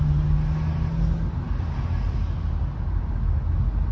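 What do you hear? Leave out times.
A car driving in traffic: steady engine and road rumble.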